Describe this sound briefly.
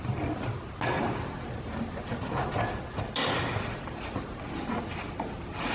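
Handling noise of a cardboard template being fitted and pressed into a sheet-metal tail-light opening: scattered rustling and scraping with three sharp knocks.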